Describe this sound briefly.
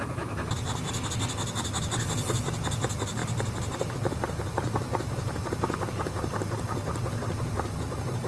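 A boxer dog in labour panting rapidly, the open-mouthed panting of a bitch whelping.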